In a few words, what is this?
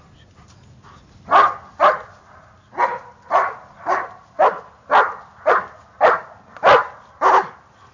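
dog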